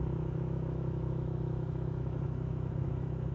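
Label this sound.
motorcycle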